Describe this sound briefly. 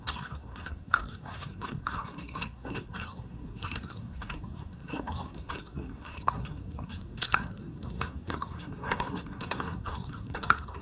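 Close-miked chewing and mouth sounds of a person eating catfish, shrimp and rice in tamarind soup.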